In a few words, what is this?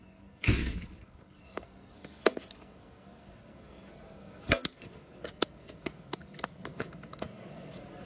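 impacts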